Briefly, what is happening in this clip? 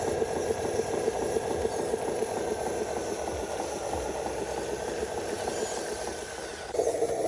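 Radio-controlled model truck's electric drive motor and gearbox running steadily with a whine and gear rattle as it hauls a trailer load of soil.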